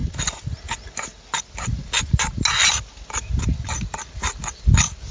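Metal spoon stirring dry spiced gram-flour mix in a terracotta bowl, scraping and clicking against the clay in quick, irregular strokes. A couple of dull thumps come near the end.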